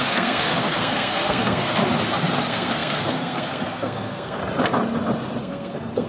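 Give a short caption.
Kobelco excavator's diesel engine running steadily as it digs in the river.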